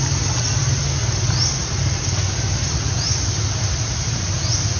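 Steady low rumble of wind on the microphone, with three short, high rising chirps about a second and a half apart.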